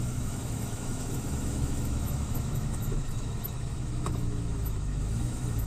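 Loaded 22-wheel trailer truck's diesel engine running steadily at low speed as the truck creeps onto a weighbridge, heard from inside the cab.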